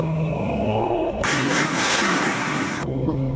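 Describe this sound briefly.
Car engine revving and accelerating across quick edited clips.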